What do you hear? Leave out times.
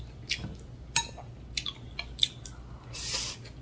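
A person quietly chewing a mouthful of food, heard as scattered small mouth clicks.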